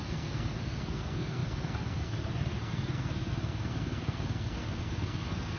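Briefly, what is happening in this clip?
A motor vehicle engine idling, a steady low rumble.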